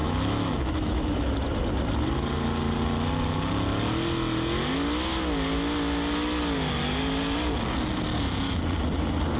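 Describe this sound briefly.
On-board sound of a 410 sprint car's methanol-burning V8 racing on dirt, the engine pitch falling and rising again and again as the driver lifts for each corner and gets back on the throttle.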